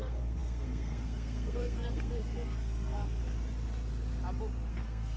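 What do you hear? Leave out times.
Diesel engine of a Foton crawler excavator running with a steady low drone.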